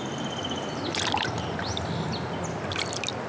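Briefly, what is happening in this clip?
Shallow river water flowing steadily over a rocky riffle.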